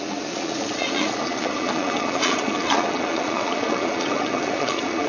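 Aquarium water circulating: a faint, steady trickling hiss with a low steady hum from the tank equipment, and a couple of faint ticks near the middle.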